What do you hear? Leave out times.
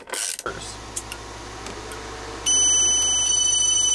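A wrench clicks and knocks on a battery terminal.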